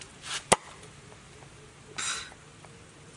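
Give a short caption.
Cleaver chopping on a cutting board.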